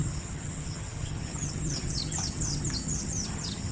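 Steady high drone of insects, with a bird calling a quick run of about ten falling notes in the middle, over a low rumble.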